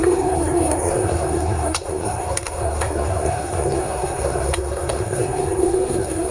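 A few short, sharp clinks of utensils against a camp pot or plates as food is served, over a steady hum with a faint held tone.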